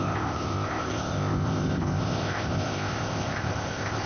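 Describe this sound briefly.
Yamaha FZ V3 motorcycle's single-cylinder engine running steadily while being ridden, its note holding an even pitch throughout.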